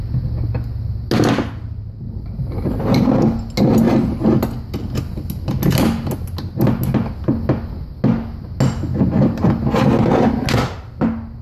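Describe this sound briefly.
Cast-metal parts of a Hydra-Matic transmission valve body clink and knock against each other and against a metal workbench as they are fitted together by hand.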